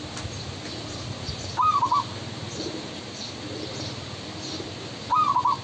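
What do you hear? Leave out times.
Male zebra dove cooing.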